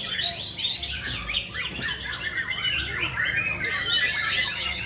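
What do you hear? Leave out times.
White-rumped shama (murai batu) singing without a pause: a dense, unbroken stream of fast, varied high whistled phrases and calls.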